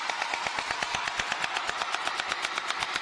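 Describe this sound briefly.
Kitchen knife rapidly chopping celery on a cutting board.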